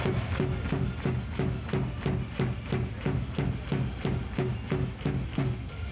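Cheering drum beaten in a steady rhythm of about three strikes a second over stadium crowd noise; the beat stops about a second before the end.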